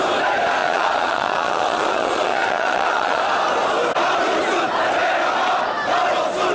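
A large marching crowd shouting and chanting slogans together, a dense, loud, continuous mass of voices.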